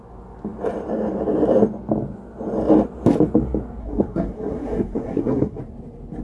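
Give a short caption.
Handling noise of a glass perfume bottle being picked up and moved about by hand: a single click.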